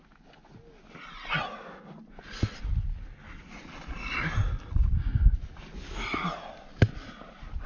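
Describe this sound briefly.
A climber panting hard close to the microphone as he scrambles up rock, with hands and gear scraping and knocking on the rock.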